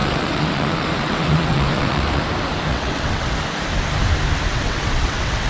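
Steady rushing of a stream flowing through a wooded valley, with an uneven low rumble underneath.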